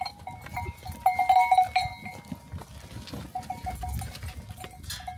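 A bell on one of a flock of sheep and goats ringing steadily for about two seconds, loudest about one and a half seconds in, then giving short evenly spaced jingles as the animal moves, over the low shuffling of the flock.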